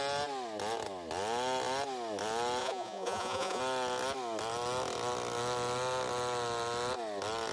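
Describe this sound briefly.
Stihl 070 two-stroke chainsaw at full throttle, ripping lengthwise along a dead, dry bayur log; the engine is screaming, its pitch sagging under load and recovering several times. The tough, stringy wood keeps the chain from biting, so even a sharp chain cuts as if dull.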